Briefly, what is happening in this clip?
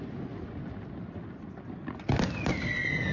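Aerial fireworks display: rapid volleys of shell bursts, sharp bangs in dense clusters over a continuous rumble.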